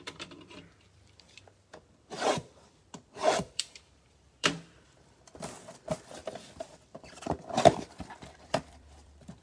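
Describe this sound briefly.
Cardboard trading-card box being torn open and its contents handled by gloved hands: a run of tearing, scraping and rubbing sounds broken by sharp knocks.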